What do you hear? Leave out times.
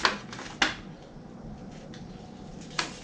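Handling noise from objects being picked up and moved.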